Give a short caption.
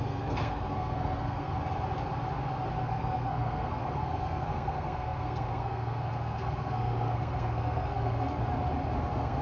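Inside a Scania L94UA articulated bus under way: a steady low drone from the running bus.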